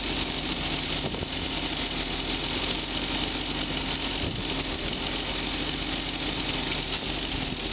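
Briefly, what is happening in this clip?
Heavy diesel machinery running steadily.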